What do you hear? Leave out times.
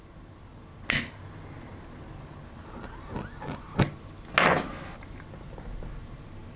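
Pocket lighter held lit against heat-shrink tubing on a crimped battery-cable lug.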